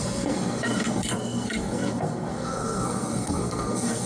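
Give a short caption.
Chevy 350 small-block V8 turned over by hand with a breaker bar on the harmonic balancer: air hisses out of the cylinders as each comes up on compression.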